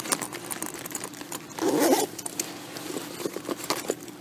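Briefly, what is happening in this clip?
Hands rummaging through a bag: fabric rustling and scattered small clicks and knocks as things inside are shifted about.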